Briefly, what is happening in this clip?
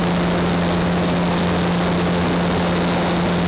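Electric motor and propeller of a Parkzone SE5a RC model plane, heard from a camera on board in flight. It makes a loud, steady hum at one unchanging pitch, held at a gentle cruise throttle.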